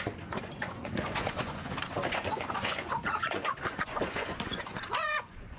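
A flock of hens clucking as they crowd around scattered feed, with many small clicks and scuffs of pecking and scratching in the dirt. One short, louder hen call comes about four and a half seconds in.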